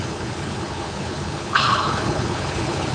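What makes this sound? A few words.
room tone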